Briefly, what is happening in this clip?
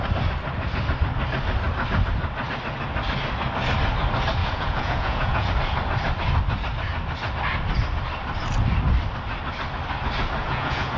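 Victorian Railways K class 2-8-0 steam locomotive K153 working a train, its exhaust chuffing in a steady beat that grows sharper and clearer as it draws near. Underneath is the low rumble of the train on the rails.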